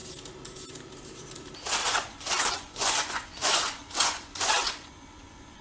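Fresh cabbage shredded with a handheld cabbage shredder peeler. A few light quick strokes, then about six strong crisp rasping strokes, roughly two a second, that stop about a second before the end.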